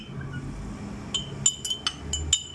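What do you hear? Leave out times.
Metal spoon clinking against the inside of a glass tumbler as it scoops soaked rose petals out of the water.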